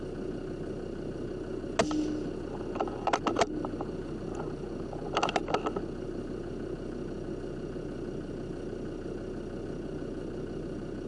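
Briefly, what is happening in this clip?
A steady engine-like hum runs throughout.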